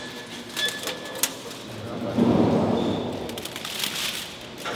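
Thin sheets of rusted metal and flattened bottle-cap metal clinking and rustling as the sculptures are stepped on and pulled by hand: a few sharp clicks in the first second and a half, then a longer rustling swell, and a knock near the end.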